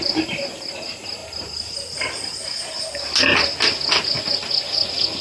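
Piglets grunting softly as they nose at a plastic gallon bottle hung as a toy, with three sharp knocks close together about three and a half seconds in as the bottle is bumped. A steady high insect chirring runs behind.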